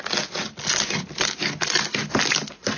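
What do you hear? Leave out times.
Slime being squished and stretched by hand, making a dense stream of sticky crackles and pops.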